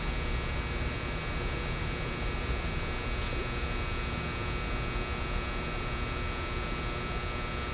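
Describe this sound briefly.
A steady electrical hum with several fixed tones over a faint hiss.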